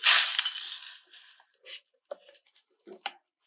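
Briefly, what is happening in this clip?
A plastic dustpan is knocked down onto the bench.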